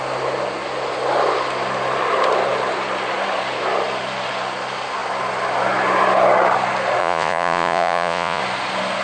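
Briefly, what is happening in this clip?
John Deere 6250R tractor's six-cylinder diesel engine running steadily under load while pulling a seven-furrow plough through the soil.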